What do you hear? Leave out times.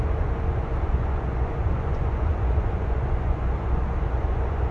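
Steady rumble of a moving truck heard from inside its cab: engine and tyre noise at cruising speed, with a faint steady hum above it.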